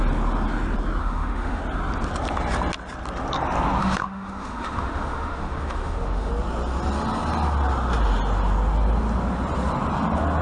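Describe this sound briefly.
Steady rumble of a bicycle ride on a tarmac road, wind on the microphone over tyre and road noise.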